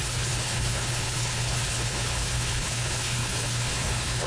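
A man yawning loudly: one drawn-out vocal exhale with falling pitch, starting about four seconds in. Under it runs a steady hiss with a low hum.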